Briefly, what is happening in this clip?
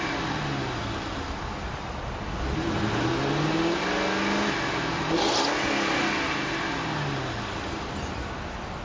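Ford Crown Victoria LX Sport's 4.6-litre modular V8 exhaust, heard at the tailpipes, running and revved repeatedly. There are several quick blips that rise sharply and drop back, and a couple of longer, slower climbs and falls in revs, with the idle between them.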